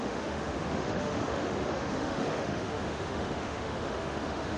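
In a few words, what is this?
sea waves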